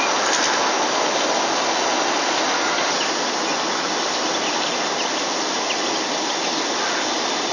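Steady outdoor background hiss with a few faint, short, high chirps of small birds.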